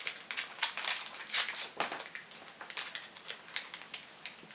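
Light blue blind-box bag crinkling and crackling as it is worked open by hand: a rapid, irregular run of small crackles.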